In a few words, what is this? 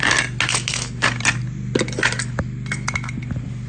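plastic toys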